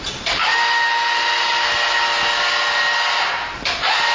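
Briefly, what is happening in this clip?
Small electric motors and plastic gearboxes of a remote-control toy forklift whirring in two stretches, with clicks between them.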